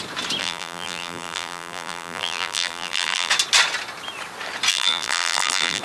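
Tripod legs clicking and clattering as they are handled and spread open, with the loudest clatter about five seconds in. Faint bird chirps in the background.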